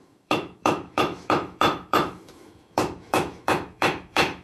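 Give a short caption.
Blacksmith's hand hammer striking a hot steel hinge strap on the anvil face, drawing out a taper.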